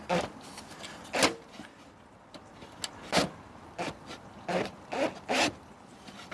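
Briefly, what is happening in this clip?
Cordless drill fitted with a flexible-shaft extension, run in many short bursts as it drives a screw into a recycled-plastic frame.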